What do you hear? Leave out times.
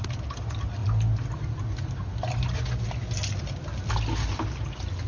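Water pouring and dripping in short splashes, as in a water change of betta fish containers, with many light clicks and knocks over a steady low hum.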